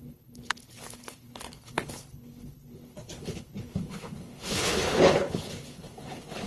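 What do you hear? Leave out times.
Hand raking and crunching through a dry mix of dirt, lint, confetti and small plastic gems. It starts as scattered crackles and rustles.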